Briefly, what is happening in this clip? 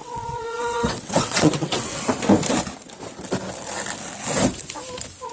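A hen calling.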